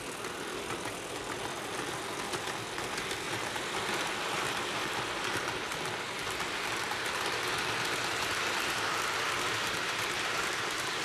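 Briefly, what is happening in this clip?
HO scale model train running on the track.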